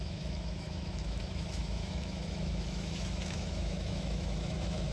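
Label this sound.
vehicle engine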